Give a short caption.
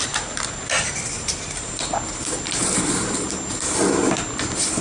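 A sheet of origami paper being collapsed and creased flat by hand, giving faint crinkles and many small crisp clicks.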